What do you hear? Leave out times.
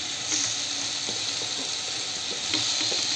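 Onions, capsicum and green chillies sizzling in hot oil in a kadai, a steady hiss.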